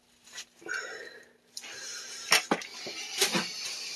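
Handling noise of a brass ball valve being fitted onto a pipe: faint rubbing, then rustling with two pairs of sharp metallic clicks in the second half.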